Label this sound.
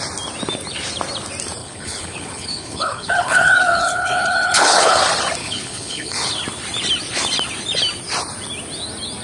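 rooster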